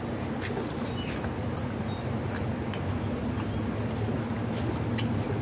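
Several cats chewing and licking a cassava snack from a plastic tub, heard as scattered small clicks and smacks, over a steady low hum.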